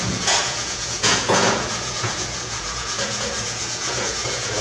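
Hands rubbing and scraping at a stainless-steel kitchen sink, with a few short, louder scrapes about half a second and one and a half seconds in, over a steady low hum.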